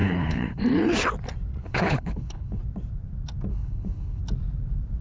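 A dozing student's sleepy vocal sounds: a low groan, then a short rising snort-like breath about half a second in and a brief breathy rasp just after. A few faint ticks follow, from a marker on a whiteboard.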